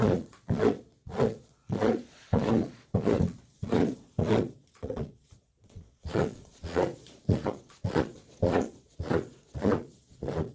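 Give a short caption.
A horse scratching an itch by rubbing itself against the wooden stall boards.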